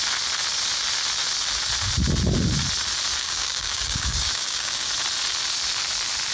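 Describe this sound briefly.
Water spraying from a hose nozzle: a steady hiss.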